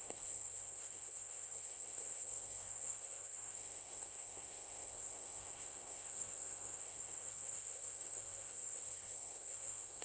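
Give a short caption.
Continuous high-pitched trilling of night insects, unbroken and steady, with a faint low haze underneath.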